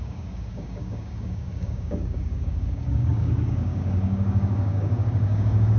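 Serdi 60 valve seat and guide machine running, its spindle turning a counterbore cutter in a cylinder head's valve-guide bore. A steady low hum grows louder and steps up about halfway through.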